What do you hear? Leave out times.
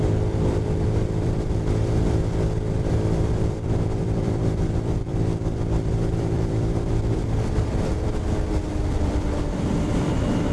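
Chinese GY6 scooter's single-cylinder four-stroke engine cruising at road speed, mixed with wind and road rush.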